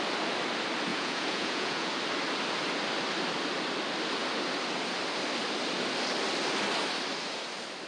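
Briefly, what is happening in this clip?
Ocean surf breaking and washing up the beach in long swells.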